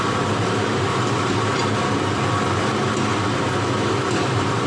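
Two sharp clicks of a metal kitchen utensil against cookware, about a second apart past the middle, as fried dried fish is lifted from the frying pan onto a plate, over a steady kitchen hum.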